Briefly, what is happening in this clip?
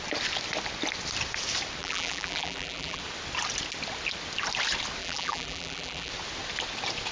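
Shallow water splashing and sloshing in a plastic paddling pool as a puppy moves about in it, in bursts of quick little splashes separated by short pauses.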